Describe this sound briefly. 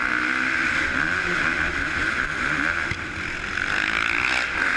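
Dirt bike engine heard on board from the rider's helmet, revving up and down repeatedly with the throttle through the turns and straights of the track.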